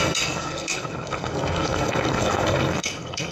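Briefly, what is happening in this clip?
A pot of chana dal and chicken simmering with a steady bubbling hiss, while a metal fork clinks against the pot a few times as chicken pieces are lifted out.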